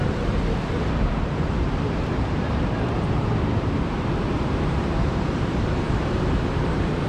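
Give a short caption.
Loud, steady rush of a fast whitewater mountain river, with people talking faintly behind it.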